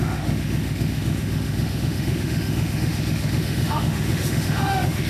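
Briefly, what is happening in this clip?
1999 Yamaha Royal Star Venture's 1294 cc V4 engine.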